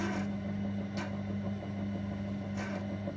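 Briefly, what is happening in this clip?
Electric potter's wheel motor humming steadily as the wheel spins.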